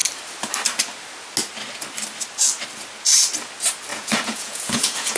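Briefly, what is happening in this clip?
Hands handling soft polyethylene-foam mask parts and a snap-off utility knife: scattered light rustles, taps and clicks.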